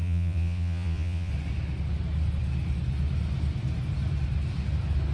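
Classic Dodge Charger muscle car's engine running at low speed as it rolls slowly, a steady low exhaust note.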